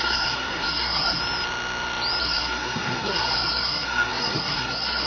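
Mazda rotary engine of a homebuilt Dyke Delta running steadily on the ground during engine checks, heard through the aircraft's intercom as an even drone with steady high tones and many short repeated high chirps over it.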